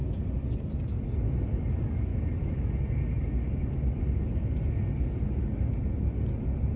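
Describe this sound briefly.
Steady low rumble of an Iryo Frecciarossa 1000 high-speed train running at speed, heard inside the passenger car.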